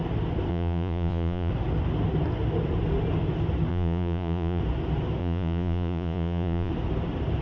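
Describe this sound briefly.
Maize-flour puri deep-frying in hot oil in a kadhai: a steady sizzle and bubbling of the oil.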